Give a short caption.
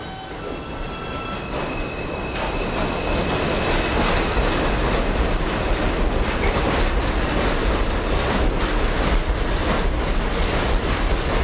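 R142 subway train pulling out of an elevated steel-structure station. It starts with a short series of electric motor tones that shift pitch in steps.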